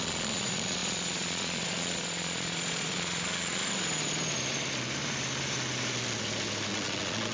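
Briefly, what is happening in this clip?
Modified pulling tractor's engine running flat out under load during a pull.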